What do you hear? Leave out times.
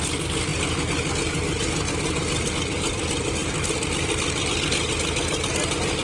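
Douglas A-1 Skyraider's Wright R-3350 eighteen-cylinder radial engine idling on the ground, a steady low rumble of rapid firing pulses.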